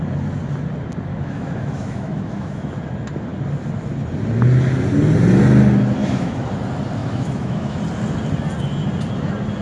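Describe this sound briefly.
Road traffic: motor vehicle engines running and passing.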